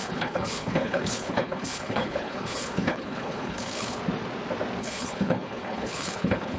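Hand ratchet clicking in short back-strokes while tightening the top nut of a front strut assembly, about eight ratcheting bursts. They come roughly every half-second at first and are spaced further apart in the second half.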